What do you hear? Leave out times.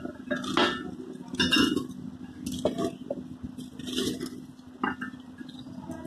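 Popcorn tipped and scooped by hand out of a metal pressure cooker into a steel bowl.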